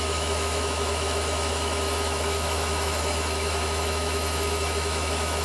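Small metal-turning lathe running while turning down a small bar, a steady motor hum with a constant whine over it.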